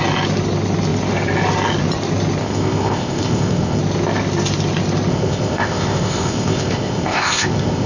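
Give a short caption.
Chopped onion, tomato and scallion scraped off a wooden chopping board with a knife into a bowl of seasoned raw chicken.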